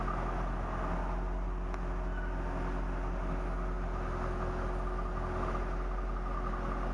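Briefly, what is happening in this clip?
2000 Chevrolet Corvette's 5.7 L V8 idling steadily, with a steady hiss of rain underneath.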